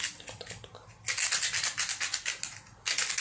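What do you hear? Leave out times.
Fingernails rapidly tapping and scratching on a small box, in about five short bursts of fast ticking.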